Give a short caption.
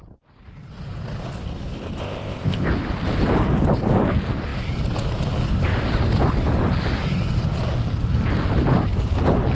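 Wind buffeting the camera microphone over the steady hiss of skis sliding on groomed snow while towed up a drag lift, with a few faint brief high squeaks.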